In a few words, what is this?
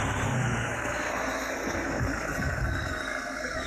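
vehicle engine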